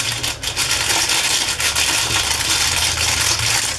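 Foil seasoning sachets crinkling continuously as they are squeezed and shaken empty over instant noodle cups, a dense crackle of many small ticks.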